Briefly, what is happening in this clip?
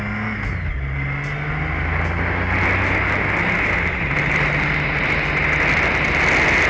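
Honda Gold Wing GL1800's flat-six engine running under way as the motorcycle gathers speed.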